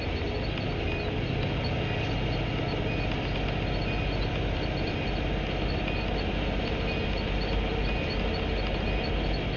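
A 2010 Pierce Velocity fire engine's 470 hp Detroit Series 60 straight-six diesel running steadily under way, heard from inside the cab. The engine's low hum sits under a rough, rattly rumble of the truck rolling over a gravel road.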